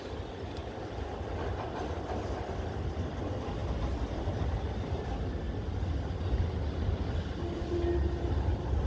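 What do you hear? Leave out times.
Norfolk Southern mixed freight train rolling past, autorack cars among them: a steady low rumble of wheels on rail that grows gradually louder.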